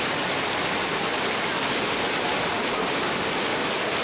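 Muddy flash floodwater pouring and tumbling over a grassy ledge: a loud, steady rush of water.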